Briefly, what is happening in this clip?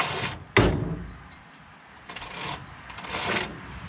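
Ratchet wrench on a socket extension worked in short rasping strokes, tightening spark plugs down into the engine.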